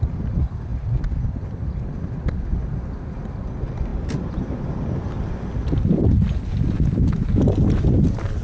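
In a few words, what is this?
wind noise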